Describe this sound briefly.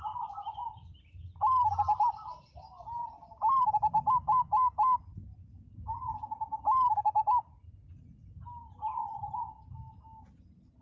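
Zebra dove (perkutut, dark cemani type) cooing loudly, phrase after phrase.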